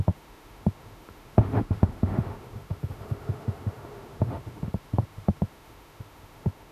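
Irregular low thumps and clicks of rod, reel and boat handling noise as a bent rod is worked against a fish or snag, busiest about two seconds in.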